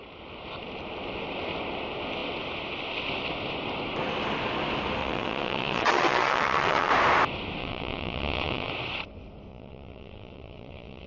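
Edited soundtrack of steady rushing noise fading in from silence, with a louder burst of the noise about five and a half seconds in that lasts over a second and cuts in and out abruptly.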